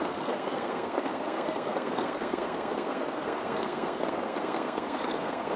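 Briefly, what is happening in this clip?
Steady rain falling, an even splashing hiss with scattered sharper drip ticks.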